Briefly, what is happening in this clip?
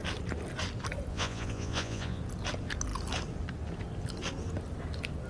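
Close-miked eating sounds of a Vietnamese fresh spring roll in rice paper: scattered soft mouth clicks of chewing.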